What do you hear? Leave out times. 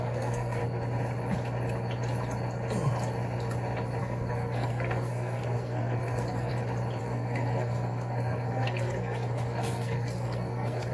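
Aquarium equipment running: a steady low hum with trickling, bubbling water. A few faint crinkles of plastic fish bags being handled.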